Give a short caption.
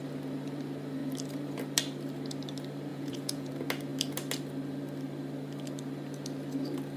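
Bar of soap being sliced with a crinkle-cut blade: scattered crisp crackles and clicks as the blade cuts through.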